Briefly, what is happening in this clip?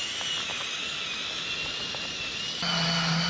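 Electric motors and gear train of a LEGO Technic Powered Up remote-control car whining steadily as it crawls over rock, the pitch wavering up and down.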